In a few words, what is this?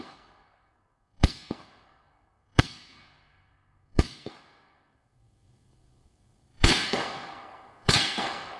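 rifle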